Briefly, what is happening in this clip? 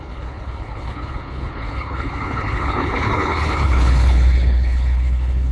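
A car driving past on the road.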